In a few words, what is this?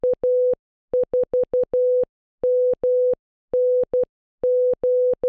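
Morse code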